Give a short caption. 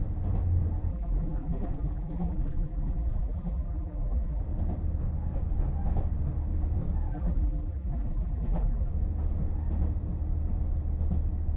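Running sound inside a KiHa 48 diesel railcar under way: the diesel engine's steady drone under the floor, with scattered clicks from the wheels on the track.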